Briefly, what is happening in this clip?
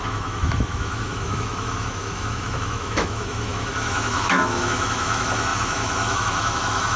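1968 Ford Mustang's 351 V8 idling steadily just after starting, a low even rumble. A few brief clicks sound over it.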